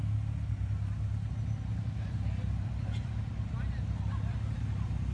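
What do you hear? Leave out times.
Ford RS Cosworth cars with turbocharged four-cylinder engines running at low speed as they file past one after another.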